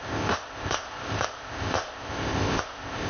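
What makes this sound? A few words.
gunshots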